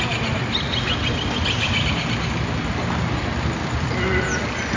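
Outdoor city ambience: a steady low rumble of traffic with birds calling over it. A rapid chattering call runs through the first two and a half seconds, and a few short high chirps come near the end.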